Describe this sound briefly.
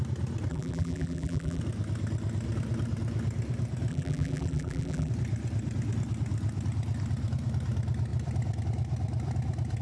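Harley-Davidson Street Bob's Twin Cam 103 air-cooled V-twin idling steadily.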